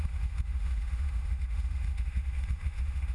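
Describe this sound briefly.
Steady rumble of wind and road noise from a Mango velomobile rolling along the road, with heavy wind buffeting on the microphone.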